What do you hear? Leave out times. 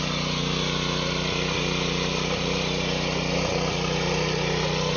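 Walk-behind rotary tiller's small air-cooled engine running steadily under load as its tines churn through soil. It grows gradually louder as the machine comes closer.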